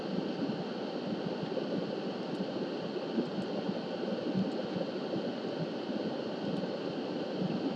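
Steady background hiss and rumble with no clear source, and a few faint clicks scattered through it.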